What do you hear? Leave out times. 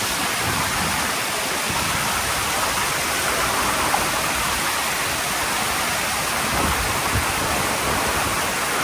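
Steady rush of fast-flowing river water, with white water breaking close by.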